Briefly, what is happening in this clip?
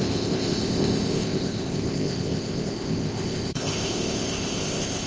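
HOLZTEK PRO-R1A CNC nesting router running: a steady machine hum with several steady tones under a hiss, from the spindle and the vacuum and dust extraction.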